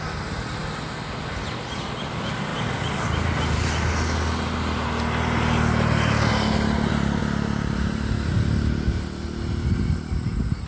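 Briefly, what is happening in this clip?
A motor vehicle's engine passing by.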